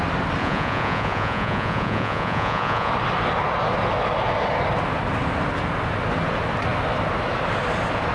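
Steady motorway traffic noise of tyres and diesel engines, swelling as a heavy truck passes from about two and a half to five seconds in, then easing back.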